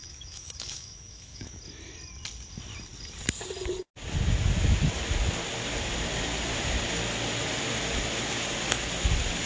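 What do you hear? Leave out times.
Rain falling on a fabric canopy roof.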